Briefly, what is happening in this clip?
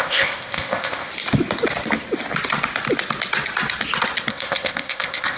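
A dog panting quickly while it noses and paws at a tablet screen.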